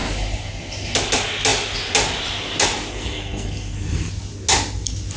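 About seven sharp clicks and taps at uneven intervals, clustered in the first half, over a faint low steady hum of room tone.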